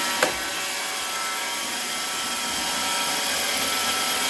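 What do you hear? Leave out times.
Robot vacuum cleaner running across a hard floor.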